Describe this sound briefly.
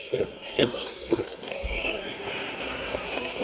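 Arrma Senton RC truck's electric motor whining, its pitch rising and falling with the throttle.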